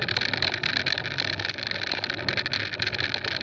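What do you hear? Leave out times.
Mountain bike rolling along a gravel road: steady tyre and wind noise with a constant scatter of small rattles and clicks.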